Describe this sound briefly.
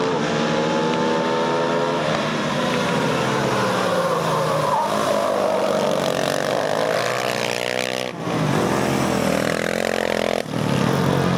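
Several racing sport quad (ATV) engines revving hard, their notes climbing and dropping back again and again through gear changes as the quads accelerate and pass.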